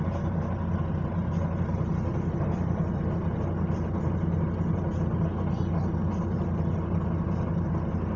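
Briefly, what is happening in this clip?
Steady engine drone and road noise from inside a moving bus, with a steady whine running through it.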